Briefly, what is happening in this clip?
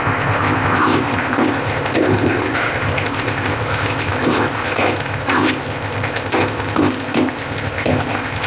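A steel spoon clinking and scraping against an aluminium pot while stirring bubbling keema, with a metal pot lid clanking now and then, over a steady low sizzle of the simmering curry.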